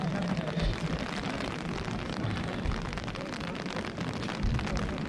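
Rain falling, a dense patter of individual drops striking close by, with a few low thumps mixed in.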